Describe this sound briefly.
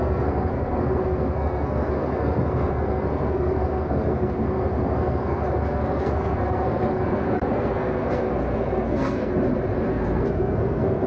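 ČKD class 742 diesel-electric locomotive heard from inside its cab while under way with a freight train: the six-cylinder diesel engine runs steadily under the rumble of wheels on rails.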